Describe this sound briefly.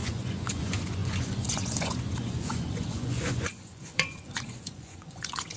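Ladle gently stirring hot milk in a metal kadai, with soft liquid sloshing and light drips and clicks, as lemon juice is added to curdle the milk into chhana.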